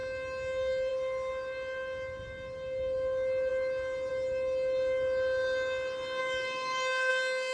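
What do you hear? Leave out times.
American Signal Corporation Tempest T-135 AC/DC rotating outdoor warning siren sounding its steady alert tone.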